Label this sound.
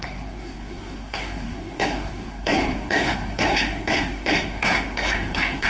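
spoon and bowl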